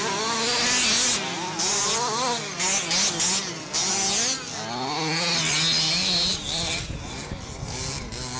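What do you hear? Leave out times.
Several radio-controlled off-road race cars running laps, their small motors buzzing and revving up and down over each other.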